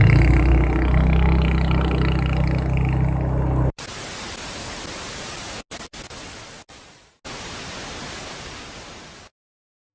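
A motorcycle engine running steadily. About three and a half seconds in it cuts off sharply into a TV-static hiss that drops out several times and stops about a second before the end.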